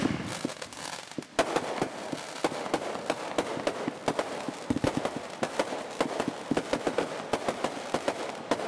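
Aerial consumer fireworks going off: a fast, uneven run of sharp bangs and crackles, several a second, with the loudest reports near the start and about one and a half seconds in.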